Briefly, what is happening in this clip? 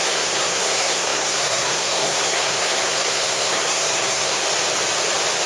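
River water rushing over rapids: a steady, unbroken rush of white water.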